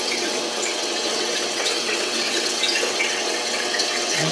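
Steady running, trickling water of a saltwater reef aquarium's circulation, with faint scattered ticks.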